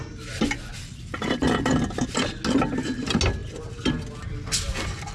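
Irregular metallic clicks, knocks and rattles of parts and tools being handled as the upper intake manifold is worked loose and lifted off a car engine, busiest in the middle.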